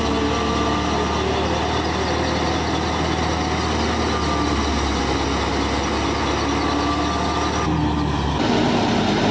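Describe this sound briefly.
Miniature model thresher running steadily, driven through a shaft and belts by a model tractor's motor, with a steady hum and whine while wheat is threshed.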